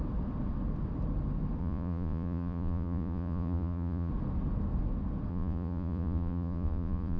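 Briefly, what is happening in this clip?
Car driving, heard from inside the cabin.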